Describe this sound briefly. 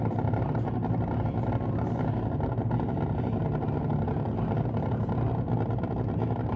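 Drag boat engines running with a steady, even drone.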